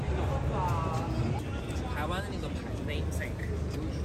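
Busy city street ambience: a steady low traffic rumble with brief snatches of passers-by talking.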